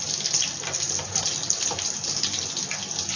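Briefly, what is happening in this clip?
Bone-in beef pieces deep-frying in hot oil on high heat in a kadai: a steady sizzle with scattered crackles and pops.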